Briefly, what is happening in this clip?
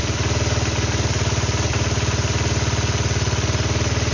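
Honda XR100R's air-cooled single-cylinder four-stroke engine idling steadily at an even, unchanging speed.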